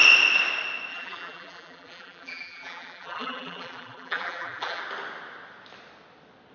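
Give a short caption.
Table tennis ball clicking sharply as it is struck by bats and bounces on the table during a rally.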